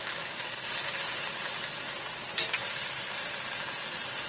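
Vegetables sizzling in a hot carbon-steel wok over high heat while a bamboo spatula stirs them, a steady frying hiss with a few short scrapes of the spatula against the wok.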